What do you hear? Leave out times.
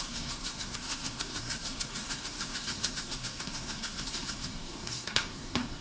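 Garlic sizzling in olive oil and butter in a steel pan, with a fast, even pulse of shaking while chili flakes are shaken in from a jar.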